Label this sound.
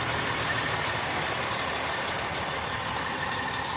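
truck engine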